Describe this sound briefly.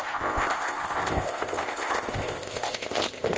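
E-bike riding over a rough dirt trail strewn with dry leaves: tyres crackling over leaves and ground.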